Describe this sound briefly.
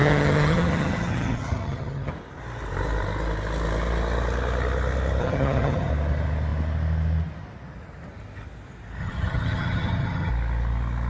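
Heavy diesel trucks driving past in a series of short takes, their engines pulling hard, the pitch climbing and dropping back as they shift through the gears.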